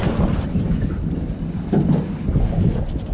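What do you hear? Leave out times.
Wind buffeting the microphone on an open boat at sea, with the rustle of a jacket sleeve being pulled and adjusted.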